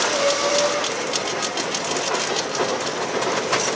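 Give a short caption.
Steam traction engine driving along, its exhaust puffing in a regular beat over the running noise of the engine.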